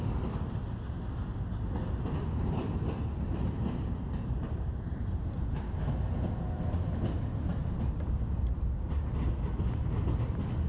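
Freight train rolling past close by: a steady low rumble of the cars with wheels clicking over the rail joints.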